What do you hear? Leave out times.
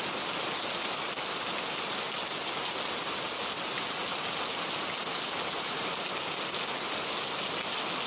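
Steady rain hissing and pattering on a truck's windshield, heard from inside the cab while driving on a wet highway, with scattered faint drop ticks.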